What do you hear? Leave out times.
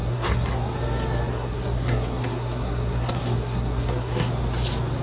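Scattered light clicks and knocks from hands working at the frame under a raised 1932 Ford body, over a steady low hum.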